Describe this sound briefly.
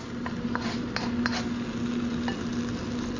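Kung pao chicken sizzling in a wok while a spatula scrapes and taps against the pan, over a steady low hum.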